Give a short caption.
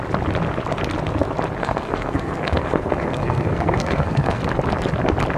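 Water boiling in a metal wok of vegetables, bubbling and crackling steadily, while a plastic spatula stirs through shredded cabbage.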